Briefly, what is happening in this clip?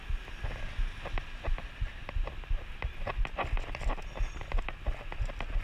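Wind buffeting a bicycle rider's camera microphone as a low rumble, with many irregular clicks and rattles from the bike over the road surface.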